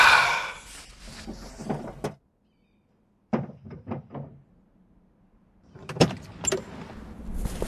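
Car interior Foley: a short rush of noise, then a quick run of about five taps as a glovebox is reached into. Near the end a car door latch clicks twice and the door swings open, with outside noise rising.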